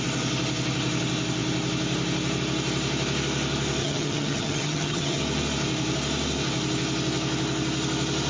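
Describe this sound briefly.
Dodge Ram's Cummins inline-six turbo-diesel held at high revs for a burnout, the rear wheel spinning on the pavement.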